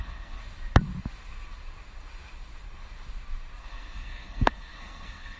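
Wind rumbling on the microphone aboard a moving boat, with a wash of water noise and two sharp knocks, about a second in and again later.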